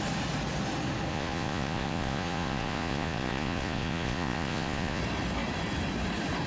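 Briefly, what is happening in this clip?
Freight cars of a Canadian National mixed freight train (boxcars and centerbeam flatcars) rolling past.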